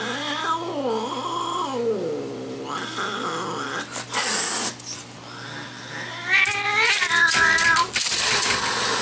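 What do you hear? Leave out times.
Two cats yowling at each other through a door screen in long, wavering caterwauls that rise and fall in pitch.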